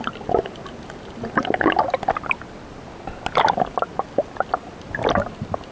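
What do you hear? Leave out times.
Underwater water-and-air-bubble noise: a faint steady hiss.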